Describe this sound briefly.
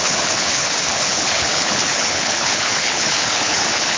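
Waterfall pouring steadily: an even, loud rush of falling water.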